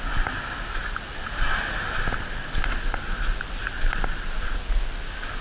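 Steady low rumble and hiss of Mount Yasur's active crater venting, mixed with wind buffeting the microphone, with a few sharp clicks scattered through it.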